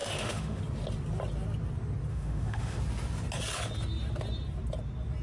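Hands and a small steel bowl scooping masala-coated vegetables in a large steel basin: rustling and scraping, with two louder scrapes (near the start and about three and a half seconds in) and a few light clicks of steel. A steady low rumble runs underneath.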